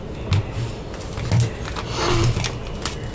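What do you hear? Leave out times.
Hard plastic trading-card case being handled.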